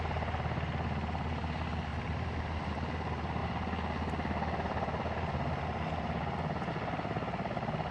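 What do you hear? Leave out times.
UH-60 Black Hawk helicopters running on the ground, a steady, unbroken turbine and rotor sound with a low, even beat.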